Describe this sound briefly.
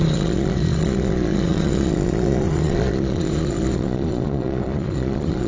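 Suzuki Raider 150 Fi single-cylinder four-stroke motorcycle engines running as the bikes ride along, heard from on board one of them.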